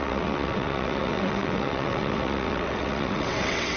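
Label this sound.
steam valve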